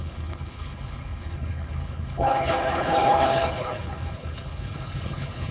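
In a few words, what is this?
train horn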